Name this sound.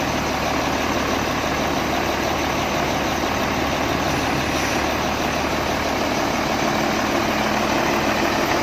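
wheel loader engine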